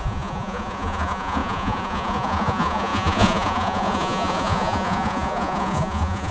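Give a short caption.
Nissan Sentra B15's 1.8-litre four-cylinder (QG18DE), breathing through an aftermarket intake filter and a MagnaFlow stainless exhaust with a gutted catalytic converter, heard from outside the car. It runs steadily.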